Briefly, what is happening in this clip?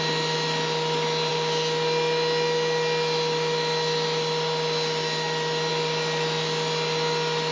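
A table saw ripping hard maple.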